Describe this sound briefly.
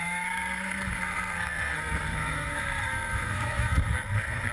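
Rotax 125cc two-stroke kart engine at race pace, heard from on board, its revs climbing on the straights and dropping for the corners over and over.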